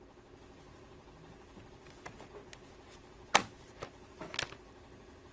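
End cap being worked onto the end of an aluminum running board: a few light clicks and knocks, then one sharp click about three and a half seconds in, followed by a short cluster of knocks.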